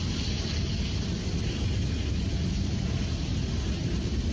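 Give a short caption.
Freight cars rolling past at close range, their steel wheels running on the rails in a steady, loud, low-heavy rumble.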